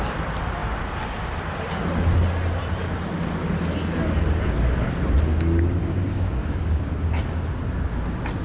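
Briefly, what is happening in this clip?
Wind noise on the microphone of a camera riding on a moving bicycle, over city street traffic.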